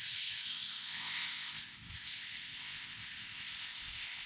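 Small electric motors of a toy drone-motorbike running with a steady high hiss as it drives across a hard floor.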